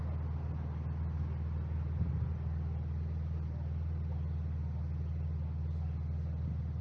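Steady low drone of idling car engines on a street, heard from above, with a car driving past at the start.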